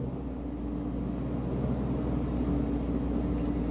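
Kohler 10 kW four-cylinder marine generator set running steadily, with the manhole ventilation blower just switched on low and drawing power from it. The engine takes up the load and surges a little as it settles.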